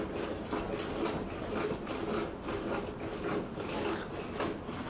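Gir cow being milked by hand: rhythmic faint squirts of milk hissing into a partly filled steel bucket as the milker's hands work two teats in turn.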